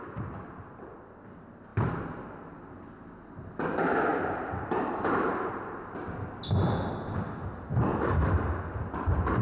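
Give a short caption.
Squash rally: the rubber ball struck by rackets and smacking off the court walls again and again, each hit echoing in the enclosed court, with short squeaks of shoes on the wooden floor.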